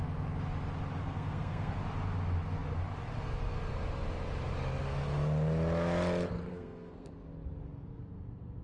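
A Mitsubishi Lancer Evolution X's turbocharged four-cylinder, fitted with an aftermarket exhaust and test pipe, running loud alongside an open car window with heavy wind rush. The engine note rises as it accelerates away, and the loud noise cuts off suddenly about two-thirds of the way through, leaving a quieter engine hum.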